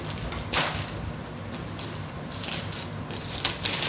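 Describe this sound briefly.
Thin plastic courier mailer bag crinkling and crackling as it is handled and cut open with scissors, in an irregular run of rustles with a few sharper snips and crackles.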